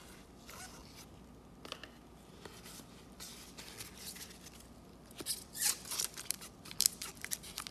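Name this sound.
pack wrapper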